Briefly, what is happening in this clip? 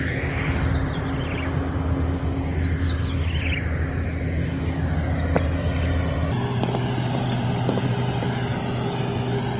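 Komatsu hydraulic excavator's diesel engine running steadily at a distance, a constant low hum.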